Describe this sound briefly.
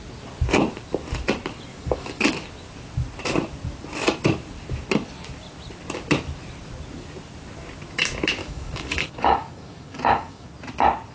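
Kitchen knife cutting raw pumpkin.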